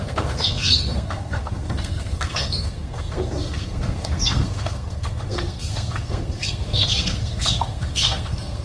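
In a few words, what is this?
sparrow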